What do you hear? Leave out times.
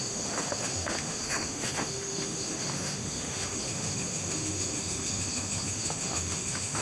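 Night insect chorus: crickets chirping steadily in a continuous high-pitched drone with a fast pulsing trill beneath it. Scattered light clicks and knocks of camping cookware being handled.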